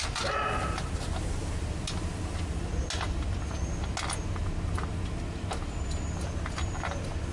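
Scattered sharp metallic clicks and clinks of tools and bolts against the gearbox casing, about ten in all, with a short ringing clatter of metal about half a second in, over a steady low hum.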